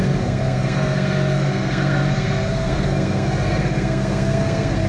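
Tractor diesel engine running steadily under load while pulling a plough, heard from inside the cab as a loud, even drone with a constant whine above it.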